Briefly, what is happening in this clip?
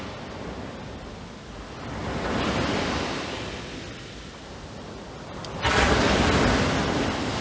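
Sea surf breaking on a sandy beach.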